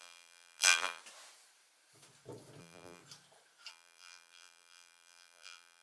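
Metal clinks and knocks from loosening the bolts on the snow thrower engine's mount: a sharp clank about a second in, a low rattle from about two to three and a half seconds in, then a run of small irregular clicks.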